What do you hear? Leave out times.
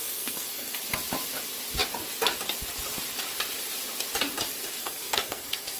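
Chopped onions frying and sizzling in hot oil in a stainless-steel kadhai, with a steel spatula scraping and clinking against the pan as they are stirred.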